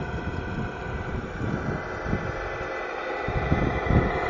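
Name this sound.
RC truck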